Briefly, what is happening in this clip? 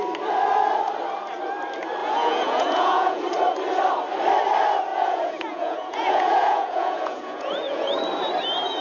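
A large crowd shouting and cheering together, many voices at once.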